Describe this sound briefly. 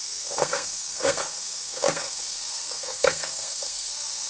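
Kitchen knife chopping a red onion on a plastic cutting board.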